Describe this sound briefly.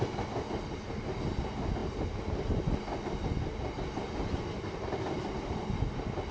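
A freight train passing at close range.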